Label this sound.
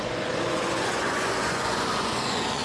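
vehicle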